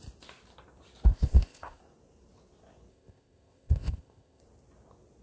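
Hardcover picture book being handled: three quick knocks a little over a second in, then a page turned about four seconds in.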